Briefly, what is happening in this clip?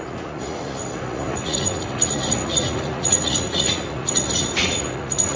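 A lathe running while its cutting tool resurfaces the face of a spinning clutch pressure plate: a steady low motor-and-belt hum, with irregular high-pitched metallic squeals and scrapes from the tool on the metal.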